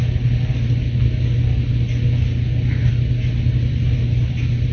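A steady low mechanical hum, with a few faint soft ticks scattered over it.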